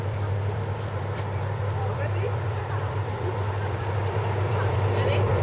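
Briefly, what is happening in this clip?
An engine running steadily with a low hum, gradually growing louder with a rising rush of noise over it.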